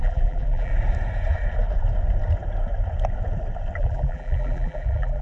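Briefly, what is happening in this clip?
Underwater noise picked up by an action camera in its waterproof housing while snorkelling.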